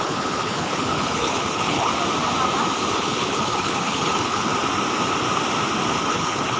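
Floodwater pouring through the dam's spillway gates and churning white down the spillway, a loud steady rush of water.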